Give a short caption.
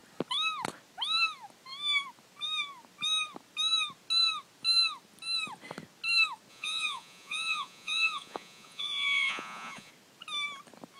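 A woman imitating a baby kitten with her voice.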